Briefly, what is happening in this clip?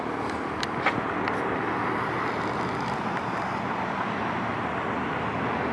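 Road traffic passing on a wide open road.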